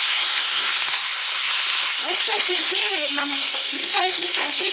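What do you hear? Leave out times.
Tempering seeds, curry leaves and green chilli pieces frying in hot oil in a stainless steel pan, a steady sizzle.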